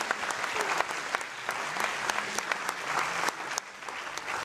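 Audience applauding: many hands clapping, thinning out near the end.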